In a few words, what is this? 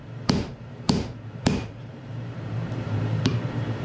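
hammer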